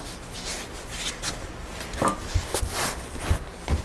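Dough being kneaded inside a silicone kneading bag on a wooden cutting board: the bag rustles and rubs as it is worked, with several dull thumps on the board in the second half.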